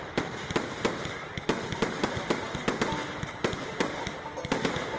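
Fireworks display going off: a dense, irregular run of sharp bangs and crackling, several shell bursts a second.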